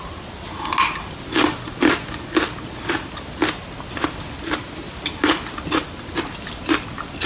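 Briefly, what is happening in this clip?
Raw carrot sticks being bitten and chewed.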